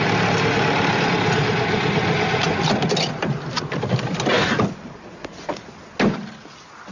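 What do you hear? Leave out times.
A 1930s Mercedes-Benz saloon driving up and coming to a stop.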